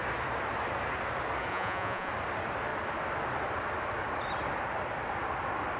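Steady outdoor background roar with faint, short, high bird chirps every second or so.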